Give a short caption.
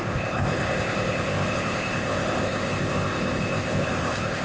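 Large pot of thin wheat noodles at a rolling boil, a steady rushing noise, with scattered clinks and knocks of utensils against the metal pot.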